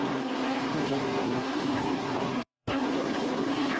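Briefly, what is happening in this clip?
Big pots of rice and meat gravy boiling hard: a steady bubbling hiss, with scattered sharp clinks of a steel ladle knocking against the metal pot.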